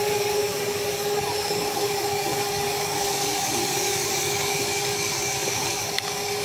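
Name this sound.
RC excavator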